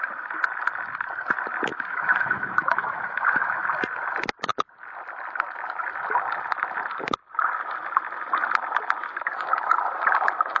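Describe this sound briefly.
Underwater sound picked up by a camera held below the surface over a coral reef: a steady crackling hiss of water, broken by several sudden short dropouts and clicks.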